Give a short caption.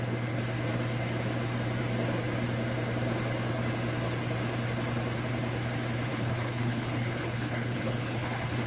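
KitchenAid Superba top-load washer (direct-drive motor) running in its spin, a steady low motor hum with the whirr of the spinning tub.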